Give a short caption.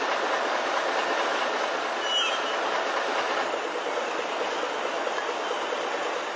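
A crane's engine and machinery running steadily under load, a dense even rumble.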